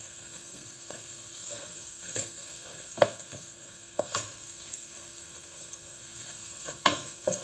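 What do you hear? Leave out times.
Wooden spoon stirring and scraping a thick roux of flour, fat, scallion and ham in a stainless steel pot, knocking against the metal at irregular intervals over a faint steady sizzle as the flour cooks in the fat.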